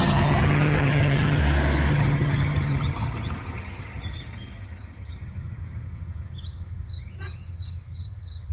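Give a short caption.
A motor vehicle passing on the road.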